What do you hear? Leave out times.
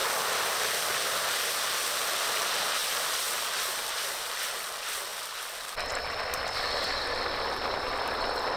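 Minced garlic sizzling in hot oil in a wok while a metal ladle scrapes and stirs it in quick strokes.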